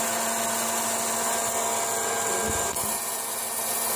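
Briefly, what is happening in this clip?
Electric hot-air popcorn popper running.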